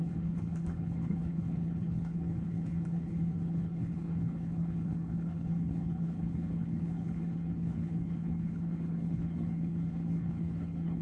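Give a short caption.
Airliner engines heard from inside the cabin during the climb just after takeoff: a loud, steady drone with a strong low hum.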